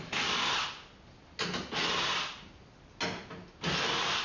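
Cordless drill running in three short bursts, backing out the 10 mm bolts that hold the grille.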